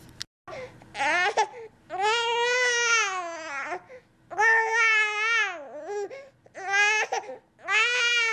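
A 15-week-old baby fussing, a string of about five long, drawn-out cries, each rising and falling in pitch.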